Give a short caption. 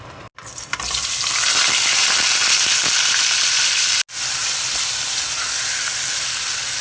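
Sliced red onion and chili frying in hot oil in a stainless steel pot.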